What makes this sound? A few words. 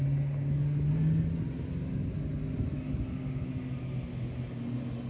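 car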